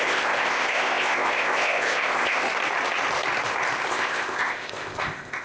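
Audience applauding with dense clapping that thins out and dies away about four and a half seconds in, ending in a few last single claps.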